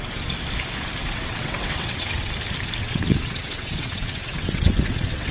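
Steady trickle of water, over a low rumble, with a soft thump about three seconds in.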